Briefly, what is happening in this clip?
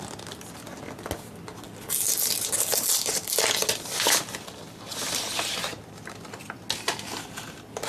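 A paperboard box being opened and its cellophane packets handled: rustling and crinkling of plastic wrap and paper, with short tearing sounds. It comes in several separate bursts.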